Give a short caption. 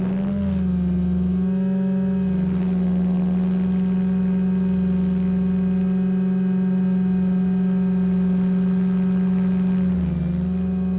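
SAB Goblin 500 electric RC helicopter heard from its own tail boom: a loud, steady whine of the rotors and drive in flight.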